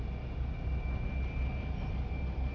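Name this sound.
construction machinery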